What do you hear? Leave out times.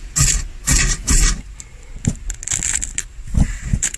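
Ferro rod being struck over and over to throw sparks onto a wax-and-sawdust fire-starter puck.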